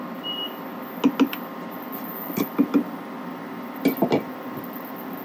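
Plastic spatula lightly knocking against a nonstick frying pan while stirring, a few short clicks, then a glass lid set onto the pan with a couple of clinks about four seconds in.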